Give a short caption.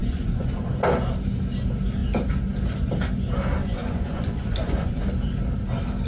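Kitchen handling sounds: a refrigerator door opened and shut, a plastic milk jug set down on the table, and a spoon knocking against a bowl while milk is stirred into a mix. A few sharp knocks stand out over a steady low hum.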